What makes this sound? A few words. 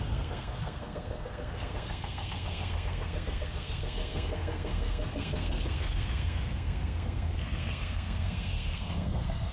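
spray paint can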